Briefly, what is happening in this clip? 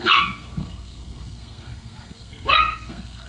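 English bulldog barking in short, sharp barks, mostly in pairs.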